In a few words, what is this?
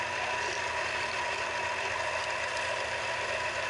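lathe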